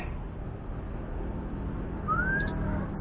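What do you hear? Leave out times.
Caged songbirds chirping and whistling.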